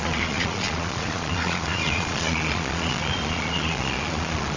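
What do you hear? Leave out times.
Two puppies play-fighting, giving short scattered yips and grunts over a steady low background noise.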